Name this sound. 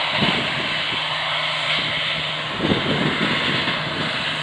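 jet airliner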